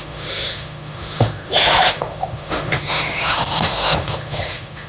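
Soft knocks and rustling from a phone being handled and moved about, with a sharper click nearly four seconds in.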